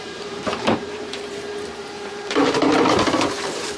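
Steady hum of a boat's refrigerator fan running, holding one even tone. A click about a second in, and a loud noisy burst of about a second starting two and a half seconds in.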